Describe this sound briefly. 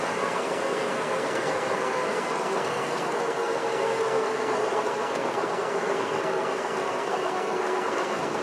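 Light single-engine piston airplane's engine and propeller at low power, heard inside the cockpit as the plane rolls down the runway after touchdown. One tone in the steady running noise slowly falls in pitch.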